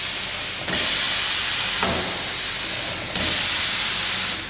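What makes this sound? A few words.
pneumatic mortiser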